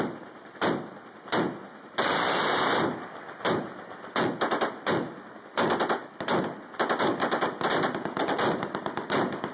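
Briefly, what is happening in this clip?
Shipboard guns firing out to sea.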